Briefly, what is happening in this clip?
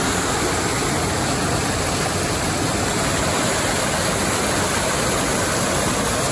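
Small mountain creek rushing and splashing over rocks: a steady hiss of running water.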